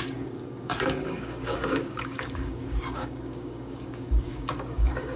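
A few faint clicks and soft taps of kitchen handling as blanched broccoli florets are moved from the pot into a bowl of cold water, with a few dull low thumps in the second half.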